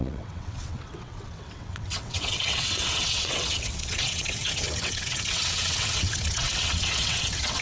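Water running from an outdoor faucet into a plastic bin of compost, splashing onto the soil and pine needles. The stream starts about two seconds in and then runs steadily.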